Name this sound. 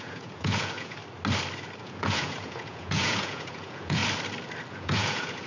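wood chopping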